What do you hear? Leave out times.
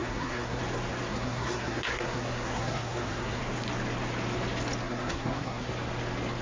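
Steady splashing and bubbling of water in a live-fish tank over a low pump hum, with water running off a dip net. A few short slaps and knocks as a large yellowtail flaps in the net.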